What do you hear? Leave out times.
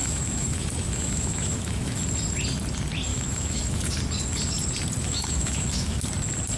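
An insect trilling steadily at a high pitch in even pulses. Over it come scattered small clicks and rustles as hands sort shrimp out of wet leaf litter and trap netting.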